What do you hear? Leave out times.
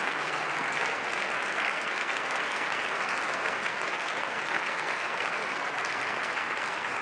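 An audience applauding steadily, a dense even clapping that slowly grows quieter.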